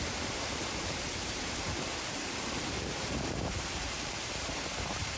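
Heavy rain falling in a steady downpour, a constant hiss of big raindrops on gravel and grass, with gusts of wind buffeting the microphone as an uneven low rumble.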